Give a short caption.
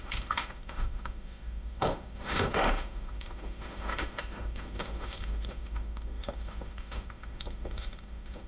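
Steel saw chain being lifted off a top-handle chainsaw's guide bar and sprocket and handled loose, its links clinking and rattling in scattered bursts.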